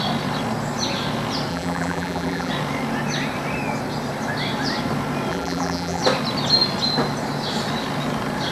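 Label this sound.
birds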